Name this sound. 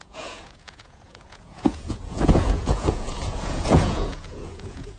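bedding rustle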